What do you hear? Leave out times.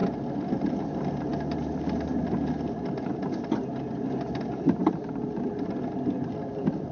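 A 4x4's engine and drivetrain running at low speed over a rough dirt trail, heard from inside the cab as a steady rumble. Short knocks and rattles come now and then as the vehicle goes over bumps.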